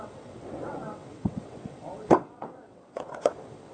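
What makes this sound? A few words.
paintball marker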